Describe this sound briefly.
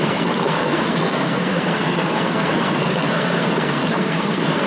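Steady rush of flowing water where a current of water churns into the river beside the bank.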